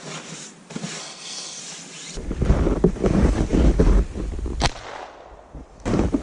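Soft rustling of a sleeping bag being spread on a mattress, then crunching footsteps in snow with a low rumble on the microphone. A single sharp crack comes about five seconds in.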